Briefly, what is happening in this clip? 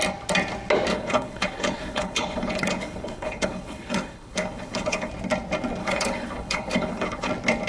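Socket ratchet clicking steadily as it tightens the nuts on the bolts of a snowblower impeller extension kit, with a few louder metal knocks from the socket and extension against the impeller and housing.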